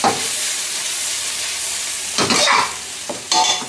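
Chopped onions sizzling in hot oil in a wok, a steady hiss. About two and a half seconds in and again near the end, a metal utensil scrapes and clatters against the pan as the onions are stirred.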